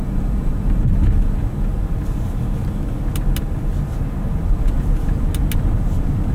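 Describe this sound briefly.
Twin-turbocharged 6.0-litre W12 of a 2023 Bentley Flying Spur Speed at cruise: a steady low drone of engine and road.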